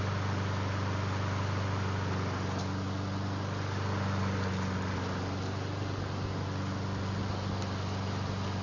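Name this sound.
lawn mower engine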